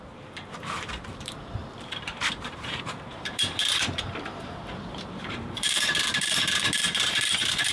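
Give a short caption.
Ratchet cable puller clicking as it is worked, drawing the wire through a solid rubber tire to pull it down onto a high-wheel bicycle rim. Two spells of rapid clicking, with scattered metallic clicks between them.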